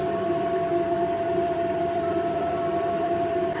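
Steady background hum with a few faint held tones and no distinct events.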